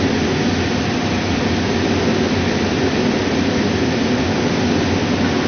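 A lead-recycling rotary furnace plant running: a steady, even machine noise with a low hum underneath, unchanging throughout.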